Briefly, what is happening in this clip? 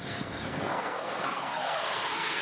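Su-35S jet fighter taking off and climbing away, its twin AL-41F1S turbofan engines running at high power.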